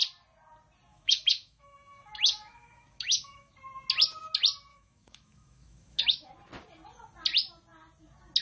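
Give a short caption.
Caged bar-winged prinia (ciblek) calling.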